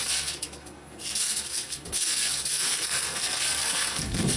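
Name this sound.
aluminium foil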